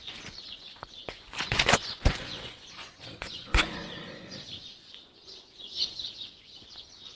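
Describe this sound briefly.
Many birds chirping continuously in a dawn chorus, with a few sharp knocks.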